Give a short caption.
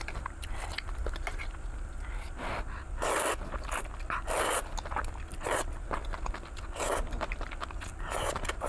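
Close-miked eating: noodles sucked up from chopsticks and chewed, with short loud slurps at irregular intervals. A steady low hum runs underneath.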